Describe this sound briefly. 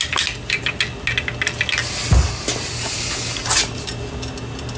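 Quick small clicks and rattles of wires and their connectors knocking against a metal handlebar as a motorcycle wiring harness is fed and pulled through it.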